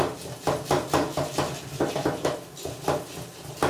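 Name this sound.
kitchen utensils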